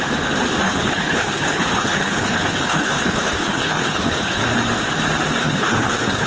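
Pork humba braising liquid boiling hard in a wok: a steady, dense bubbling hiss.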